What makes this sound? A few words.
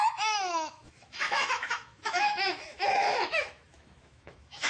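baby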